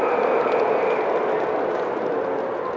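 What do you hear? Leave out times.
Basketball arena crowd noise.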